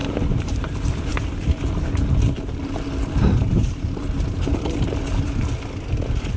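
Mountain bike riding over a dirt trail: a continuous low rumble of tyres and wind on the microphone, with scattered clicks and rattles from the bike.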